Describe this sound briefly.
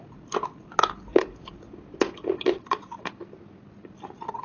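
Slate pencils being bitten and chewed close to the microphone.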